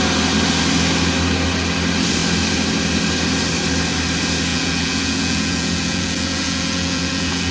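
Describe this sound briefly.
Cat 299D3 XE compact track loader with a mulcher head, its diesel engine and hydraulics running steadily as it works across the grass, with small shifts in pitch.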